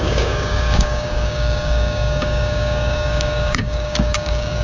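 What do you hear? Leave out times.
A steady electrical hum runs under scattered clicks and taps as a screwdriver and wires are handled in a metal electrical disconnect box.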